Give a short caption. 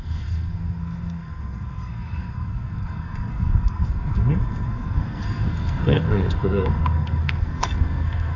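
Scattered light metallic clicks from a spark plug in a spark plug socket and extension being handled and lowered into the cylinder head's plug well, over a steady low rumble.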